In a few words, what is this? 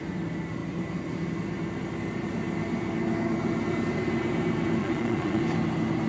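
machine hum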